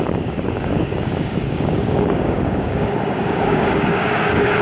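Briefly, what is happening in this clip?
Boeing 737-300's CFM56-3 turbofan engines running at taxi power as the jet rolls past close by: a steady, loud rumble.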